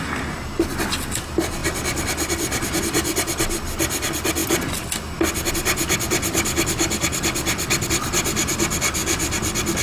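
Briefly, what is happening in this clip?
Colored pencil shading on drawing paper: a steady, rapid scratching of quick back-and-forth strokes, with a few sharper clicks here and there.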